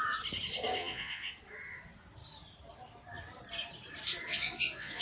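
Red avadavats (strawberry finches) chirping: a quick rattling trill in the first second, then a cluster of sharp, high chirps about four to five seconds in.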